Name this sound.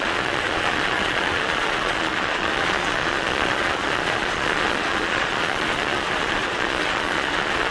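rain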